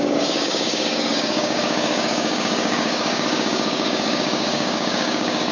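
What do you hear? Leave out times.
Sawmill circular saw bench ripping timber lengthwise. The blade hums steadily throughout.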